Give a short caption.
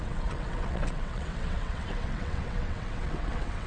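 Steady low rumble of a car driving through flood water in heavy rain, heard from inside the cabin, with a hiss of water and rain over it and a few sharp ticks.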